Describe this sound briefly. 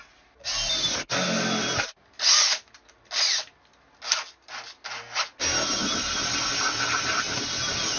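Cordless drill with a step bit cutting a hole through a thin aluminium cover: several short bursts.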